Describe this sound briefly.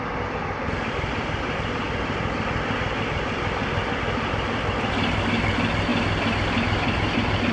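The 560 hp Deutz diesel engine of a 1955 inland motor cargo ship running at a steady cruising note, growing steadily louder as the ship draws near.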